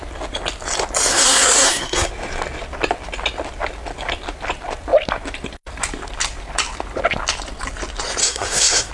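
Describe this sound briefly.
Close-up eating sounds of a large fried chicken: crunchy bites and chewing.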